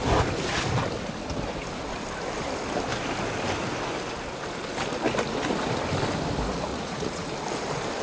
Otranto LE, Italia - quiet water
Really close recording of the sea from the rocks. SETUP was: Rode NT5 stereopair in 180° configuration (really different sounding L-R) - Rode Blimp as wind protection on tripod - Sound Devices 302 - Fostex FR2LE.
Thanks for listening to Nature =)
GiGi d-.-b